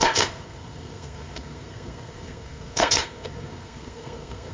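Staple gun fired twice, about three seconds apart, each shot a sharp double snap, driving half-inch staples through cardboard.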